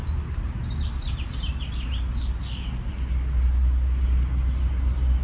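Birds chirping, with a quick run of short falling chirps about one and a half to three seconds in, over a loud steady low rumble that grows a little stronger in the second half.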